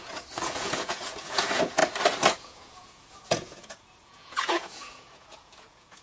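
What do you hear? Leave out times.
Food packaging being handled: a box and a plastic bag rustling and crinkling, with scattered light clicks and taps.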